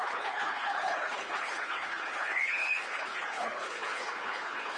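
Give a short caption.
Theatre audience applauding, steady clapping from a large crowd with a few voices calling out over it.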